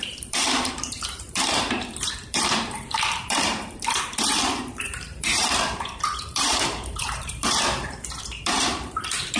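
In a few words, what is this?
spoon stirring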